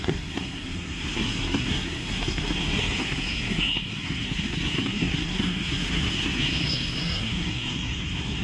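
Road traffic: motor vehicles running in a steady low rumble.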